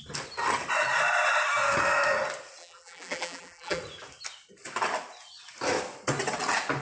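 A rooster crows once for about two seconds near the start. After it comes a run of short scrapes and knocks from a mammoty (hoe-spade) turning a wet cow-dung mix in a concrete tank.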